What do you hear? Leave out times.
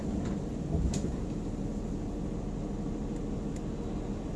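Car running, heard from inside.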